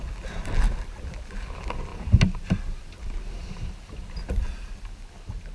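Water sloshing and rumbling against a small sailboat's hull, with a few knocks and bumps as a swimmer hauls himself back aboard, the loudest two close together about two and a half seconds in.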